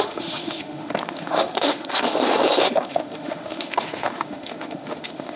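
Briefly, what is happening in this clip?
Close-miked mouth sounds of eating skewered oysters in chili-oil broth: wet biting and chewing as the oysters are pulled off bamboo skewers, with many irregular sharp clicks.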